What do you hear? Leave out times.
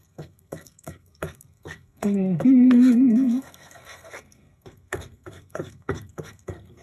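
Metal spoon stirring and scraping a hot olive-oil-and-flour roux in a small saucepan, a steady run of quick taps and scrapes against the pan.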